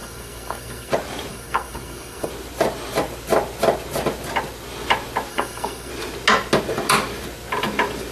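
Small screws being set and tightened with a screwdriver into a graphics card's bracket on a PC case's expansion-slot rail: a run of irregular light clicks and scrapes of metal, with two louder clicks about two-thirds of the way through.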